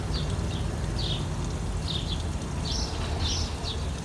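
A small bird chirping over and over, short high notes about twice a second, over a steady low rumble.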